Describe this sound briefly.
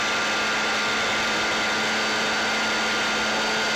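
Electric motor of a Phoenix Evolution 2600 RC glider running in flight, a loud steady whine over heavy hiss.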